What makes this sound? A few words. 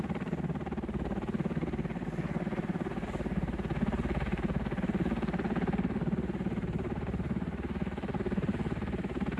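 helicopter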